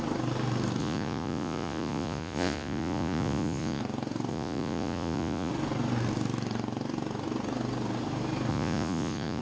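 Motorcycle engine running continuously as the bike circles the wall of death, its drone swelling and easing every second or two. A brief sharp crack about two and a half seconds in.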